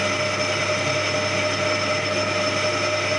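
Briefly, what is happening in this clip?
Metal lathe boring out a hole in an aluminium disc with an insert-tipped boring bar.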